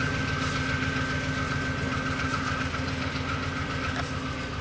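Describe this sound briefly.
GE Dash 8 diesel locomotives passing at close range.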